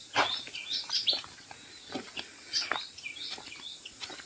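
Small birds chirping in quick, high, short calls, many overlapping, with a few sharper crunches of footsteps on a dry path.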